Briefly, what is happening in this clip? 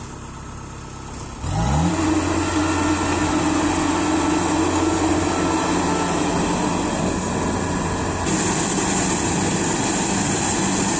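Kubota Harvesking DC-68G combine harvester's diesel engine idling.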